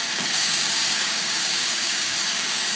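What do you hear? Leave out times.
Bulleid Battle of Britain class steam locomotive standing at rest.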